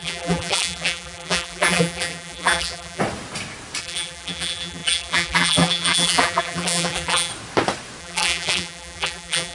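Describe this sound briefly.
Irregular clicks and knocks of hand tools on the engine as the crankshaft is turned over by hand, bringing number one cylinder up toward top dead centre on compression.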